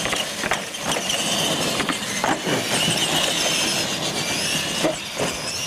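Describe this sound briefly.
Radio-controlled monster trucks racing on concrete, their motors and gears whining up and down in pitch, with several sharp knocks as the trucks hit and drop off the ramps.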